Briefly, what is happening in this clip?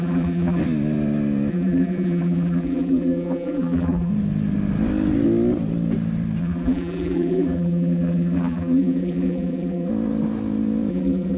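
Honda CRF150R dirt bike's single-cylinder four-stroke engine under way, revving up and dropping back again and again as the rider opens and closes the throttle, its pitch rising on each pull.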